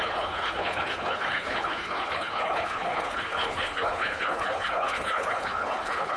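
Tinplate toy trains running on a layout: a steady mechanical whir with fast, even clicking from the wheels and track.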